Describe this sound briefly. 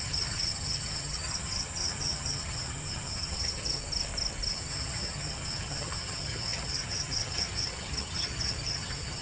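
Crickets chirping in repeated short pulsed trills, over a steady high insect whine and a faint low rumble.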